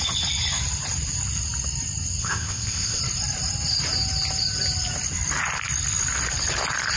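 Night insects, likely crickets, chirping in a steady high pulsing drone, with rustling of a dog moving through the grass. The rustling grows louder about five and a half seconds in and again near the end.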